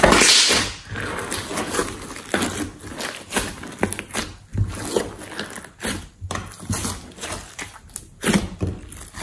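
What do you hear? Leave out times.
Hands squeezing, stretching and folding a large mass of glossy slime: an irregular run of wet squelches, clicks and pops.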